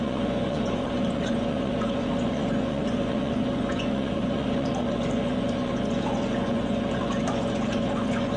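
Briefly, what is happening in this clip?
Water flowing and gurgling steadily, with a steady hum beneath it and many small scattered ticks and pops.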